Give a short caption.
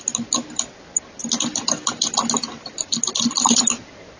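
Typing on a computer keyboard.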